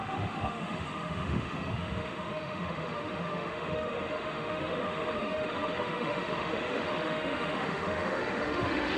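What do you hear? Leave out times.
Passenger train hauled by an EP07 electric locomotive rolling past along the platform, its coaches rumbling on the rails and growing louder.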